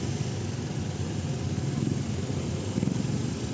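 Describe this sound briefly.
Several small motorbike and scooter engines running in slow, crowded traffic, heard from one of the moving bikes.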